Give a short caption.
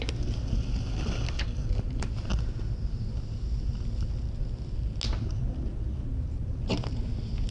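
Black Siser EasyWeed heat transfer vinyl being weeded by hand: the excess vinyl peeled up off its clear plastic carrier with a faint crackling rustle, in two longer stretches, with a few sharp ticks in between.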